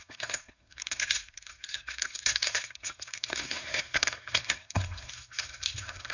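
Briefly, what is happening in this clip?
Baking paper crinkling and rustling as hands fold and crease it around a cardboard box, in irregular bursts with brief pauses.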